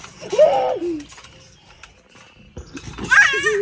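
A young girl's voice: a short call about half a second in, then a high, wavering squeal near the end.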